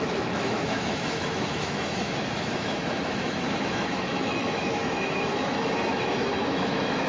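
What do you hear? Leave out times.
Freight train cars rolling past: a steady, loud rumble and rattle of steel wheels on the rails.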